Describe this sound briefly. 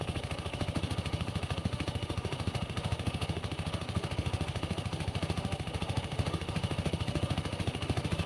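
Pump engines of a small land tin-mining operation running steadily, with water jets spraying onto sand and slurry.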